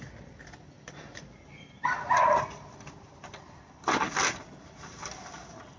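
A dog barking: one bark about two seconds in, then two quick barks about four seconds in.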